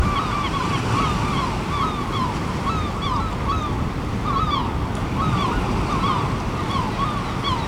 Whitby, UK - 30 minutes on East Pier ... Whitby ...
30 minutes on Whitby East pier ... waves ... herring gull calls ... helicopter fly thru ... fishing boats leaving and entering the harbour ... open lavalier mics clipped to sandwich box ...